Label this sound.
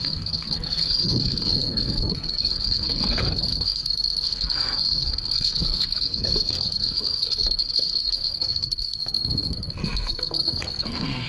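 whine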